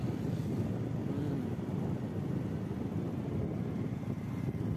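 Wind rushing over the microphone of a moving motorcycle, with the bike's engine running underneath as a steady, rough low noise.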